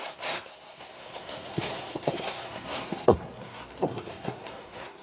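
Cardboard box being handled: rustling and scraping of the card, with several light taps and knocks, the sharpest about three seconds in.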